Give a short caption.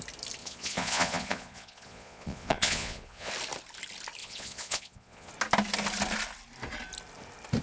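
Irregular scrapes and clatters as gravel is shovelled into a bucket of water.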